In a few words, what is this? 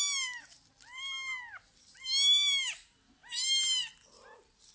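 kitten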